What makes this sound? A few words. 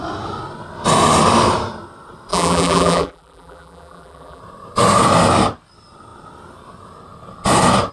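propane torch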